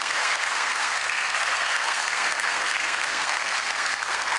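Sustained applause from many people clapping together in a large legislative chamber, steady and unbroken.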